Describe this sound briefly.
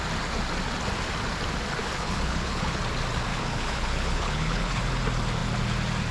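An off-road 4x4's engine running under a loud, steady rushing noise.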